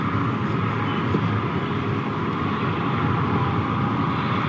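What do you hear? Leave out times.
Steady drone of a large motor engine, with several humming tones that drift slowly in pitch through it.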